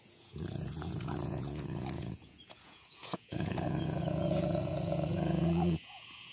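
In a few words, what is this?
dog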